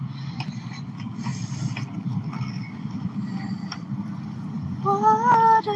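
Skate wheels rolling steadily over pavement, a low, even rumble with a few light clicks. About four and a half seconds in, a woman's singing voice comes in and holds a wavering note.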